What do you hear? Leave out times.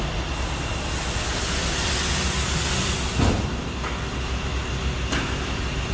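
Truck-wash bay: a steady low mechanical hum from pumps or an idling engine.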